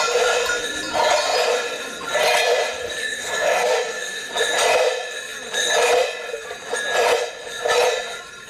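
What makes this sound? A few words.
cowbells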